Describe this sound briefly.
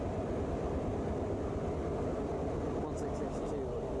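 Steady rumble of a passenger train running along the track, heard from inside the carriage, with a few sharp clicks from the wheels.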